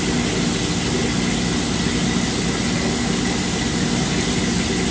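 Steady low hum with an even hiss over it, from saltwater aquarium pumps and circulating water.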